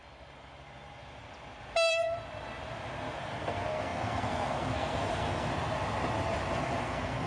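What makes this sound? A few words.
train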